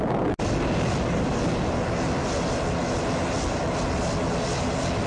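Airplane engines very loud and steady at close range, a dense rush of noise with faint steady tones, broken by a brief dropout under half a second in.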